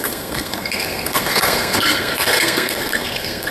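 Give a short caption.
Badminton rally: the sharp cracks of rackets striking the shuttlecock.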